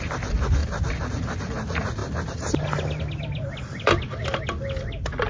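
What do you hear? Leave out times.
Dishes washed by hand in plastic bowls: a sponge scrubbing a slotted plastic spatula in quick, even strokes.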